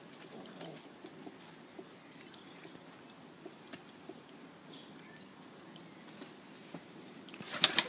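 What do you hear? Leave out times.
Domestic pigeons cooing.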